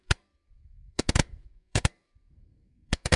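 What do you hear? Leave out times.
World Class Fireworks 'Flamethrower', a single-tube 70-shot repeater firework, firing shot after shot: sharp pops, often two or three close together, with short pauses between the clusters.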